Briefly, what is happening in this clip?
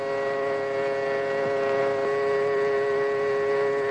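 Car horn blaring without stopping, one steady, unchanging chord of several pitches.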